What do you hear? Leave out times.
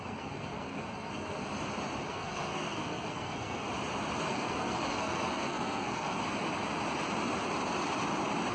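Sea waves washing on a stony shore.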